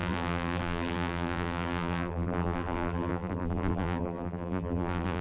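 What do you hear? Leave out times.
Wind buffeting a phone's microphone from a moving car, over steady road and engine rumble.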